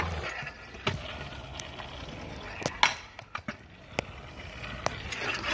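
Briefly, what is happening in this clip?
Stunt scooters rolling on concrete: a steady rolling hiss of small wheels broken by several sharp clacks of landings and deck hits.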